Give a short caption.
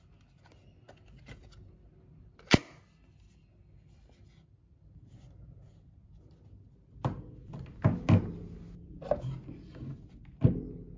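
Handling noise of small hard objects.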